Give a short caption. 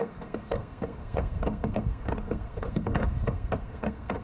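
Screwdriver clicking, tapping and scraping against a small metal fuel pressure regulator and its fittings, many light knocks in an uneven run.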